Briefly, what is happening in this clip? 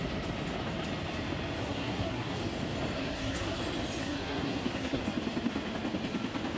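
Freight train passing with the steady noise of wheels on rail and car clatter.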